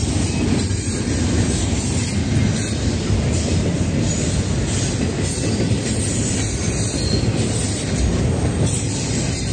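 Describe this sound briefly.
A Canadian National intermodal container train rolling steadily past at close range: a continuous loud rumble of steel wheels on rail, with high wheel squeal at times.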